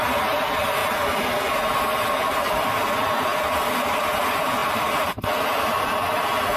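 Handheld gas torch flame hissing steadily as it heats a copper tee joint for soldering, with a brief break about five seconds in.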